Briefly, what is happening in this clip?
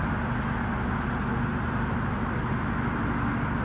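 Steady low hum of vehicle engine and traffic noise.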